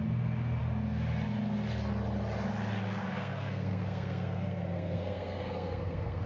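Douglas C-47/DC-3 Dakota's two Pratt & Whitney R-1830 Twin Wasp radial engines running hard as the aircraft lifts off and climbs past. A loud, steady, deep drone, with a tone that falls in pitch near the end as it goes by.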